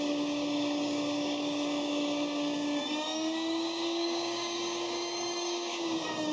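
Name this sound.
blower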